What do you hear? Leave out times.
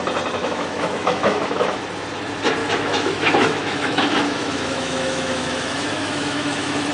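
Engine-driven water pump running steadily, with scattered knocks and rattles.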